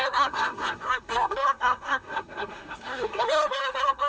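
High-pitched laughter, a quick, rhythmic string of ha-ha-ha pulses, loud throughout.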